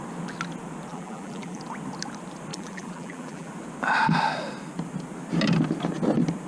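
A chub is lifted by hand out of the water beside a plastic kayak. There is faint water dripping and small clicks, a splash about four seconds in, then a run of sharp knocks and clicks as the fish and tackle are handled against the hull.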